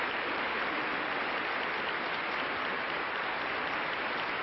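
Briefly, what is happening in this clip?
Audience applauding steadily and heavily, with a few faint voices in the crowd.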